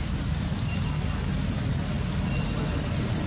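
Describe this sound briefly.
Steady outdoor background noise: a low rumble under an even high hiss, with a few faint short high peeps.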